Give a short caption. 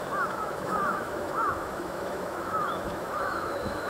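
Waterbirds calling on a pond.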